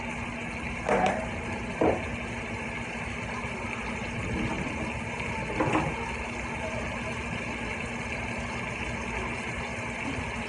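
Seasoned steak frying in olive oil in a large pan, a steady soft sizzle. A few sharp knocks and clinks sound over it about a second and one and a half seconds in, and again around five and a half seconds in.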